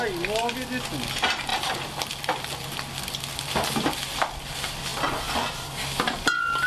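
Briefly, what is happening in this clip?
Food frying and sizzling in frying pans on a restaurant range, with utensils stirring and scraping and pans clattering in short knocks. A steady low hum runs underneath.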